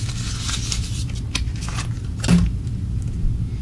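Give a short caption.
A paperboard soap box being handled and opened.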